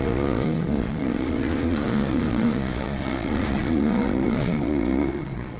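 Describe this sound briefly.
Dirt bike engine revving up and down over and over as it is ridden along a rough trail.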